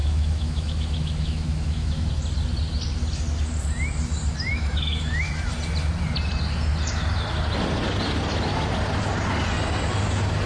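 Small birds chirping in short rising notes, with a rapid ticking trill early on, over a steady low hum. About seven and a half seconds in, a broad rushing noise swells up beneath them.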